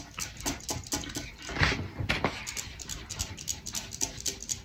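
Soft, uneven tapping and scraping of a paint-loaded piece of corrugated cardboard dabbed and scooped in small half circles over a wet chalk-paint coat, several faint taps a second.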